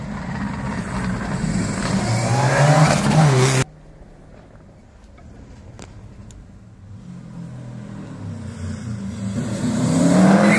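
Rally car engines at racing speed: one car approaches, revving up and down through gear changes, and its sound cuts off suddenly about three and a half seconds in; a second car then approaches and is loudest near the end as it comes through the chicane.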